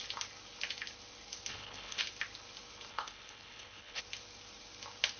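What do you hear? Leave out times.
An egg frying in oil in a small cast-iron skillet.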